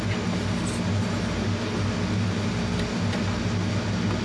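Steady low machine hum, with a few faint light clicks over it.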